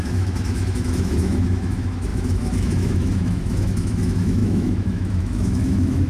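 The 1985 Chevrolet C10's LT1 V8 engine running steadily with a deep, even note.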